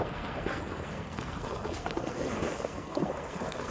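Shallow river running steadily, with wind on the microphone and a few light clicks.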